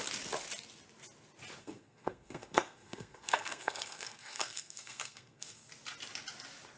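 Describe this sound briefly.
Trading card pack wrappers being torn open and crinkled in irregular bursts, with cards handled between them.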